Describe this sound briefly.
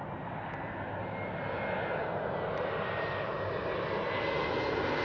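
Twin-engine jet airliner on final approach with gear down, passing low overhead.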